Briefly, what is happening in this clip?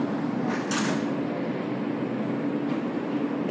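R143 subway car standing at a station with its steady running hum.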